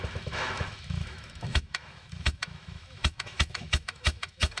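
Airsoft gun firing a string of single shots, sharp snapping cracks that start about a third of the way in and come faster toward the end, about three a second.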